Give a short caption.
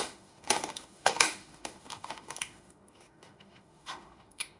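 Clear hard-plastic pill case being handled and opened.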